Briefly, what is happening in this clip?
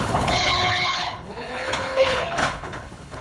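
Boer goats bleating.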